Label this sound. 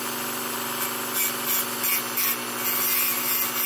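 rotary tool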